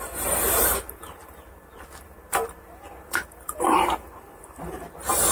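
Close-miked eating by hand, pork curry and rice: squelching and rubbing as the fingers work the food, then a few sharp clicks and smacks of the mouth as a handful is eaten, with bursts of breathy, hissing noise at the start and near the end.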